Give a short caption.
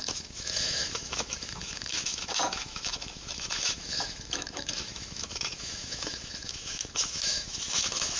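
A sheet of printer paper being handled, folded and rustled by hand, with scattered light clicks.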